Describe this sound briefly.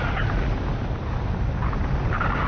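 Wind rushing over the microphone of a camera on a paraglider in flight: a steady low rumble, with gusts swelling now and then.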